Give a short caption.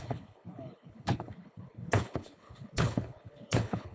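Small hammer striking steel rebar laid on wooden planks to straighten the bent bar.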